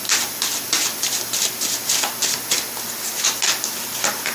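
Tarot cards being handled and drawn from the deck, a string of light clicks and flicks as the cards slide and one is laid down on the cloth, with louder snaps about a third of a second in and around three and a half seconds in.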